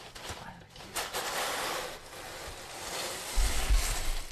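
Rough scraping and rubbing of a car's drivetrain parts being worked free, then a heavy low thump about three and a half seconds in.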